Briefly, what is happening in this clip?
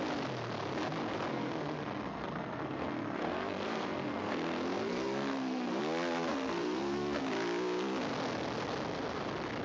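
Yamaha YZ450F four-stroke single-cylinder motocross engine heard on board, its pitch rising and falling again and again as the throttle is opened and closed, over a steady rough noise.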